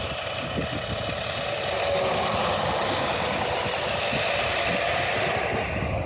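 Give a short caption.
Backup alarm of a 2011 International DuraStar box truck beeping steadily over the low running of its diesel engine.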